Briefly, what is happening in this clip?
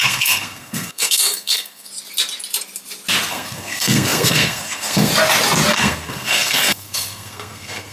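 Metal tools and parts clinking and clattering in irregular bursts as they are handled and set down.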